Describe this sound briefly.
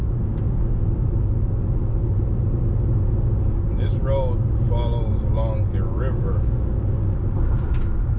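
Steady low rumble of a car's tyres and engine cruising at highway speed, heard from inside the moving car.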